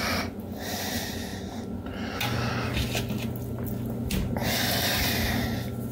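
A person breathing close to the microphone: a few soft, noisy breaths about a second long each, with a couple of light clicks of handling in between.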